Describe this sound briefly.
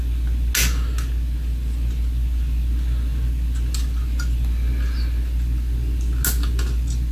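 Scattered sharp clicks and taps of plastic as a router's circuit board and antenna wires are handled and pressed back into its plastic case, over a steady low hum.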